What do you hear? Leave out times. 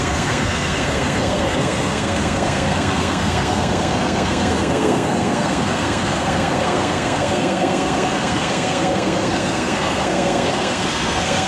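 Union Pacific freight train passing at track speed.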